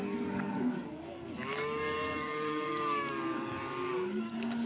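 Cows mooing: several drawn-out, overlapping moos, the loudest a long call of about two seconds in the middle, followed near the end by a lower moo.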